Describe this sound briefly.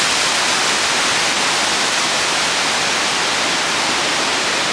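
A steady outdoor rush of noise.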